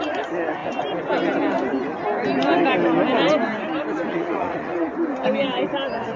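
Spectators' chatter: many overlapping voices talking at once, with no single clear speaker, at a steady level.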